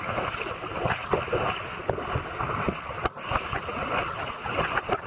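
Heavy rain falling on a flooded lane, a dense steady hiss of drops splashing on standing and running water, with scattered sharp ticks, the strongest about halfway through.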